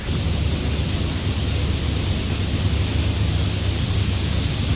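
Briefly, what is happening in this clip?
Outdoor woodland ambience.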